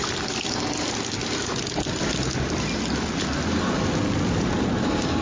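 Rain falling: an even hiss with scattered sharp ticks of drops.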